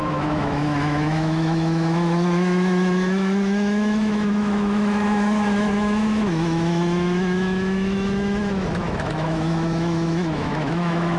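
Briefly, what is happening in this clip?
Rotax DD2 kart's 125 cc two-stroke single-cylinder engine at racing speed, heard on board.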